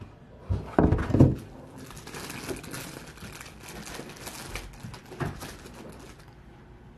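A cardboard takeout box handled with a couple of loud bumps about half a second in, then wrapping crinkling for several seconds as the box of sugar cookies is opened.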